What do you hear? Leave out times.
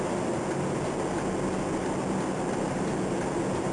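City bus's diesel engine idling, heard inside the cabin: a steady, even hum.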